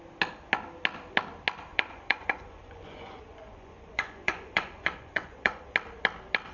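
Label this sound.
mallet and chisel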